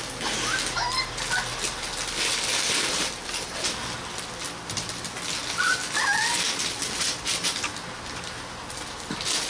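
Three-week-old Rottweiler puppies giving short, high squeaks and whimpers a few times, the last a falling squeal near the end, over scratching and rustling as they scramble on fleece and a fabric play tunnel.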